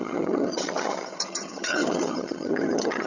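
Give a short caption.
Scrap metal clanking and crashing again and again as pieces are thrown off a trailer onto a scrap pile, over a steady low hum.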